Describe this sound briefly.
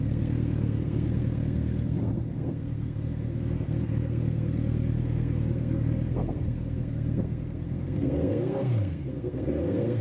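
Suzuki GSX1300R Hayabusa inline-four engine exhaling through an aftermarket sport muffler.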